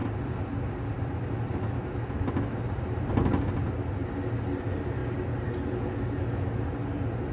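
Steady low rumble of an Amtrak California Zephyr passenger car rolling along the track, heard from inside at the rear window. A brief cluster of clicks about halfway through is the loudest moment.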